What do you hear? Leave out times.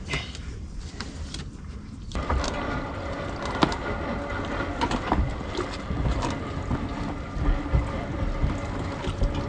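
A boat trailer carrying a rigid inflatable boat being rolled by hand down a concrete slipway into the water, rattling and knocking.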